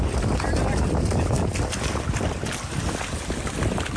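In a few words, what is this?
wind and water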